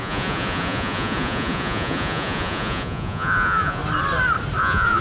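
A crow cawing three times in quick succession over a steady background hiss, the caws starting about halfway through.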